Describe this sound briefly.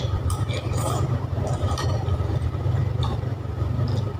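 Spoon clinking against a bowl during eating: a handful of short, scattered clinks over a low steady hum.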